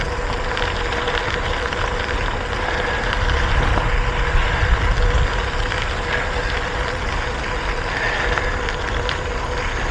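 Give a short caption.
Wind rushing over the microphone of a moving bicycle, mixed with tyre noise. The low rumble swells several times as gusts buffet the mic, over a steady hum.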